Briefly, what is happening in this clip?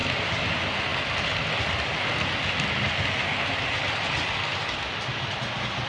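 Hornby OO gauge HST model train running on the layout: a steady hiss-like rumble from its wheels on the rails and its motor.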